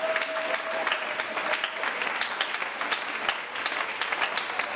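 A church congregation clapping their hands: many dense, uneven claps throughout. Over the first two seconds a single held note, most likely a voice, sounds above the claps.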